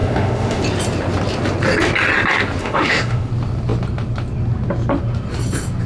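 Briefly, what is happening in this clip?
A man eating noisily, making loud animal-like noises over his plate in two bursts.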